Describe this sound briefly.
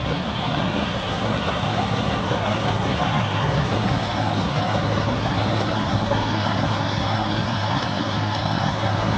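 Kenworth T800 truck tractor's diesel engine idling steadily.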